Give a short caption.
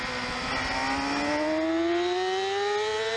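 Yamaha R6 600 cc inline-four race engine heard onboard at racing speed, with wind rushing over the microphone.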